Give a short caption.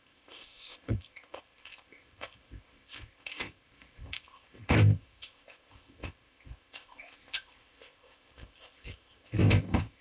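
Close-miked chewing and mouth sounds of a person eating rice with cauliflower and potato curry by hand: soft wet clicks and smacks throughout, along with fingers mixing rice on a steel plate.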